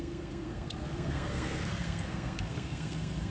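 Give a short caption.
Passing road traffic, a steady engine rumble of vehicles on the street.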